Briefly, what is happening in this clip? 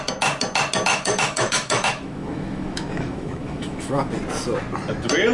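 A small hammer tapping a metal punch against a grinder part clamped in a steel bench vise, metal on metal.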